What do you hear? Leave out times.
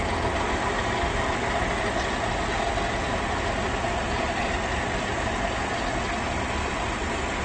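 Diesel engines of Network Rail Class 31 locomotives (English Electric 12SVT) on a departing test train, a steady drone that slowly fades as the train draws away.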